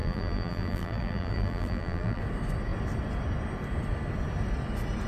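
Steady low rumble and hiss of a large indoor sports hall's background noise, with faint steady high hums and a few faint clicks.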